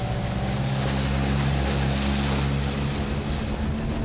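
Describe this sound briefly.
Motorboat engine running steadily under way, with wind and water rushing past.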